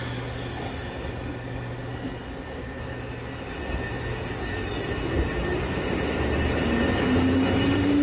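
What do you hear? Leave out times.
Eizan Electric Railway Deo 730 'Hiei' electric railcar pulling away from the platform.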